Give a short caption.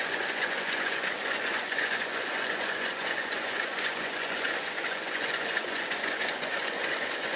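Large hailstones pelting down in a thunderstorm: a dense, steady clatter of countless small impacts on roofs, a gazebo canopy and paving.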